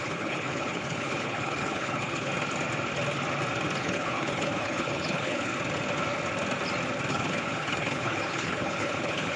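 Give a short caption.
Cotton candy machine's motor and spinning head running with a steady hum.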